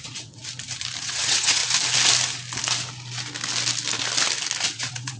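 Clear plastic bags of diamond-painting drills crinkling and rustling as they are handled, loudest about one and a half seconds in and again near the end.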